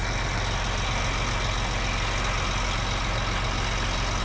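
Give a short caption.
Tractor engine running steadily, heard from inside the cab as a constant low drone.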